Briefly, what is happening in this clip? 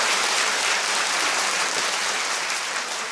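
A large concert-hall audience applauding.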